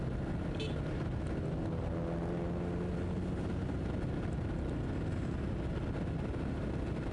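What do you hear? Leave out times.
Motorcycle riding at road speed: a steady engine note buried in heavy, constant wind noise on the microphone.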